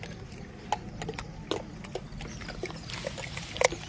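Gray langurs eating dry maize and chickpeas scattered on concrete: soft, irregular clicks and crunches as grains are picked up and chewed, the sharpest about four seconds in. A faint low steady hum sits underneath.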